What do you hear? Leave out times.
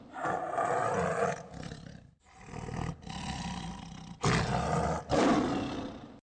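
Tiger roaring and growling.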